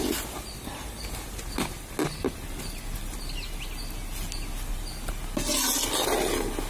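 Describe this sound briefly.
Metal ladle scooping cooked rice into a large metal pan and stirring it through, giving irregular scrapes and several sharp clinks of metal on metal.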